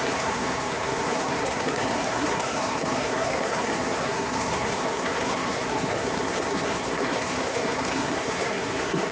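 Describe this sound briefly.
Outboard motor of a 17.5-foot Arima Sea Chaser running steadily at slow cruising speed, with water washing along the hull.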